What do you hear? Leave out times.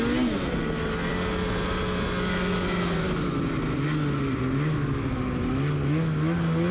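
Snowmobile engine running at speed on a snowy trail, near 5,900 rpm.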